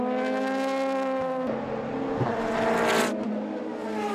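Le Mans prototype race car engine running at high revs. Its pitch climbs, changes suddenly twice, and falls near the end.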